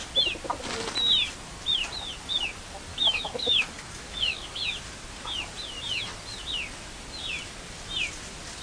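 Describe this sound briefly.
Chickens calling.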